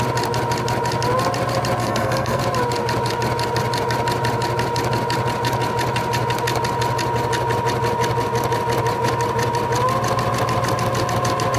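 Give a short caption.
Home embroidery machine stitching lettering into a lab coat: rapid, even needle strokes over a steady motor whine.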